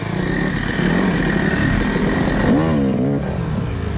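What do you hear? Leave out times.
Yamaha YZ dirt bike engine running under the rider's throttle on a rough trail.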